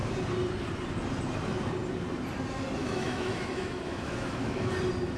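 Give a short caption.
Intermodal container cars of a freight train rolling past at speed: a steady loud rumble of steel wheels on the rails, with a humming tone running through it and a recurring beat as the wheel sets go by.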